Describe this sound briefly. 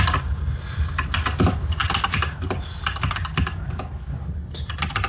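Typing on a computer keyboard: rapid key clicks in bursts separated by brief pauses, over a low steady hum.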